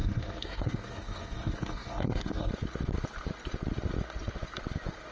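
Wind rumble and buffeting on a helmet camera's microphone, riding in a harness-racing sulky behind a pacing horse, with irregular knocks and thumps as the camera is jolted. The loudest burst of thumps comes a little under two and a half seconds in.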